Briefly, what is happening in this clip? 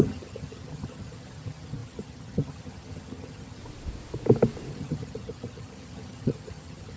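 Scattered dull, low knocks and bumps.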